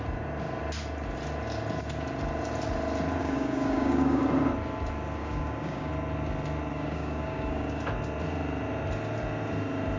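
Hydraulic press running with a steady pump hum as its ram crushes a rubber ball. There is a sharp crack right at the start, a weaker one about half a second in, and a louder crunching swell around three and a half to four and a half seconds in.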